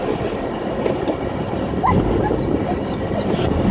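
Nissan Hardbody pickup heard from inside the cab, its engine running low with steady tyre and body noise as it moves slowly over soft sand, and a brief high chirp about halfway through.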